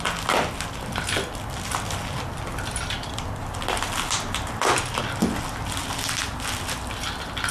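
Plastic packaging bags crinkling as small parts are unwrapped by hand, with scattered sharp clicks and taps of the parts being handled and set down on a bench; the loudest click comes a little before five seconds in.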